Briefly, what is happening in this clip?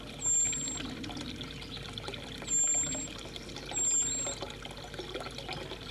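Water trickling steadily.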